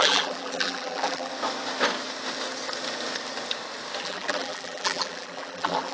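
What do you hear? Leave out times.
Rock cracking, crashing and grinding as a Volvo tracked excavator's bucket pries stone loose and shoves a large boulder over rubble.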